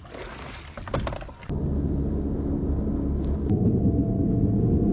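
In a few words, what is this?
boat motor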